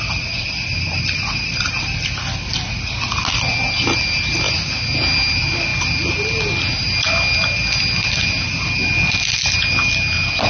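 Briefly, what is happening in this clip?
Insects buzzing steadily at a high pitch, with faint chewing and a few light clicks of a fork and spoon.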